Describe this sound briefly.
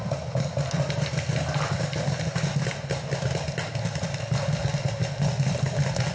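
Paintball markers popping in irregular single shots and short strings across the field, over a steady low rumble.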